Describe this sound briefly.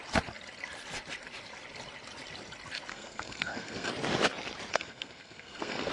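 A small forest stream trickling and gurgling as it runs under a snow-covered log, with scattered sharp clicks and knocks over it.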